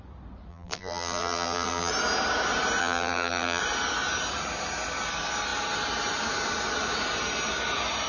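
Black+Decker 18V cordless leaf blower switched on with a click about a second in. Its motor spins up with a rising whine and then runs steadily, blowing hard with the power boost button held.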